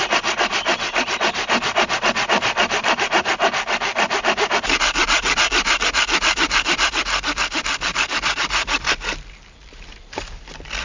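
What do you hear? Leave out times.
A branch being sawn through with rapid back-and-forth strokes.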